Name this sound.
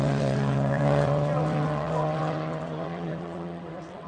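race car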